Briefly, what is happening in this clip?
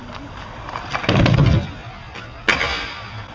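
Kick scooter's small wheels rolling over asphalt with scattered light clicks and rattles.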